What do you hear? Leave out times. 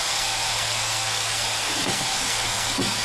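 Laptop cooling fans running as a steady whooshing hiss while the Intel Core i7-11800H is held at full Cinebench R23 load at about 95 °C, the temperature at which it throttles.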